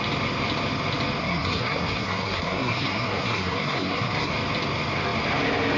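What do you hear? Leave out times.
Automatic dispensing robot running.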